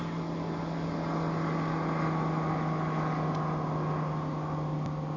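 Boat motor running with a steady, unchanging hum.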